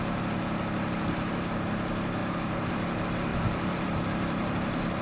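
Fire truck engine running steadily, a low, even hum.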